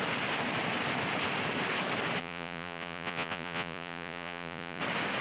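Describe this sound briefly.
Heavy hailstorm: hailstones and rain falling hard, a loud, dense, steady noise.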